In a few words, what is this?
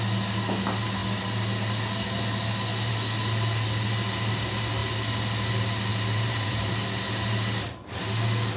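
electric motor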